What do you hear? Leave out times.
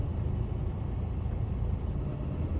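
Lorry diesel engine running steadily at a low road speed, with tyre and road rumble, heard inside the cab.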